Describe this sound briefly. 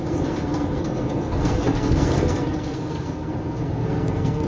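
Mercedes-Benz Citaro C2 Hybrid city bus running, a steady low diesel engine drone.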